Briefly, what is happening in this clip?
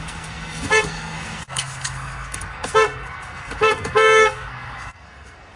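Volkswagen car horns sounding a series of short toots, about six in all, one held a little longer than the rest, from a few different VW cars in turn.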